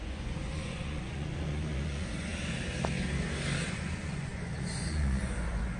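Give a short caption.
Car engine and tyre-on-road noise heard from inside the cabin while driving in town.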